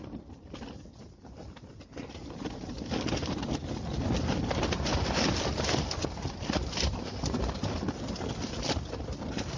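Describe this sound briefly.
Strong, gusty wind buffeting the fabric walls of a portable ice-fishing shelter, with irregular flapping and knocking over a heavy rumble of wind on a cell phone's microphone.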